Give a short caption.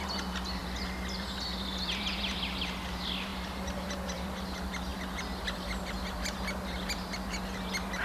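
Great spotted woodpecker nestlings begging from the nest hole while an adult feeds them: a stream of short, high, chattering calls.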